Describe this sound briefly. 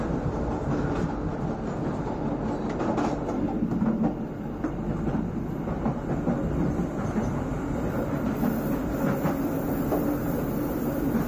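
Passenger train running along the track: a steady rumble of wheels on rail, with occasional clicks over rail joints.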